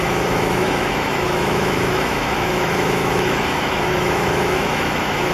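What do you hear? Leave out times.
Engine running steadily under a constant outdoor wash of noise.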